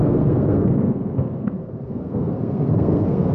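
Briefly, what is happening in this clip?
Thunder in a heavy rainstorm.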